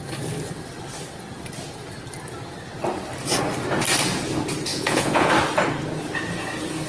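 Eating sounds: a spoon scraping and scooping rice in a plastic-bag-lined bowl, with the bag rustling, and a mouthful being taken and chewed. The sounds come in a few short, noisy bursts around the middle.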